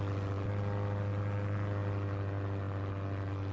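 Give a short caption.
Inside the cabin of a small light propeller airplane in flight: the engine and propeller drone steadily with a strong low hum.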